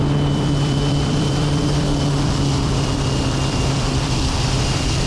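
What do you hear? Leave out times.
Kodiak 100's Pratt & Whitney PT6A turboprop engine and propeller giving a steady low drone with a thin high turbine whine, heard from outside on the wing with wind rushing past.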